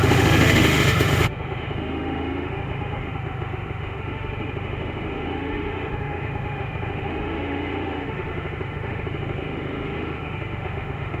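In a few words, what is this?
motorcycle engine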